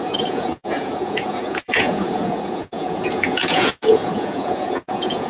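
Steel surgical instruments clicking and snipping in short, sharp bursts, about six times, loudest about three and a half seconds in, over a faint steady hum.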